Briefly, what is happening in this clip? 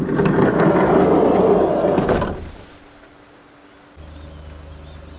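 A steady hiss.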